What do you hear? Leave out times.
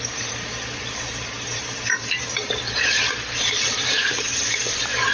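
Raw beef pieces sizzling in hot oil with fried onions and ginger-garlic paste in a metal pot, stirred with a spatula.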